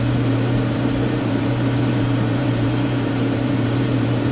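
Steady low electrical hum over a constant hiss, with no distinct event.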